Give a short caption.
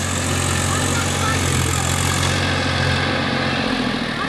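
Massey Ferguson 7250 tractor's diesel engine running steadily under load as it drives a rotavator puddling a flooded paddy.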